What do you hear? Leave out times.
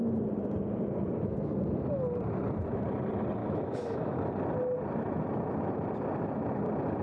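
Fire engine (pumper) diesel running steadily as the rig pulls up and waits at the hydrant.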